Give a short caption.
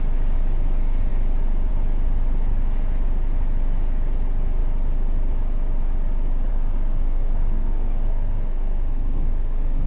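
Nissan Expert's engine idling steadily, a low even rumble heard from inside the cabin.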